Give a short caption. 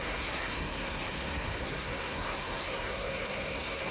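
Iveco boom truck's engine running with the PTO engaged, driving the crane's hydraulic pump as the knuckle boom is lowered and folded: a loud, steady mechanical drone with a whine.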